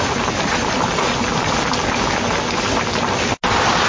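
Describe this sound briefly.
A pot of fish curry with pickled bamboo shoots at a rolling boil: steady bubbling with small pops.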